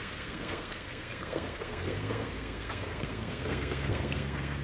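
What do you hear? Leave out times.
Mini Cooper S Countryman ALL4 driving through mud on a dirt track: tyres churning and throwing up mud and grit that patters and crackles over a low rumble.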